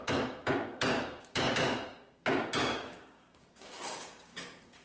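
A hammer striking a screwdriver, driving it in as a wedge under plywood nailed to a cabinet top: a series of sharp blows, about six in the first three seconds, then two lighter ones.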